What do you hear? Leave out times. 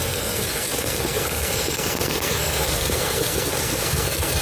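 Steady trickle of water running over stones in a shallow, rock-lined stream, fed by a small rock waterfall.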